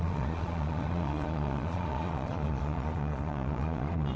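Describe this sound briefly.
Outdoor street ambience: a steady traffic rumble with people's voices in the background, and a few brief clicks.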